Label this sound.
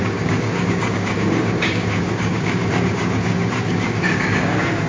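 grater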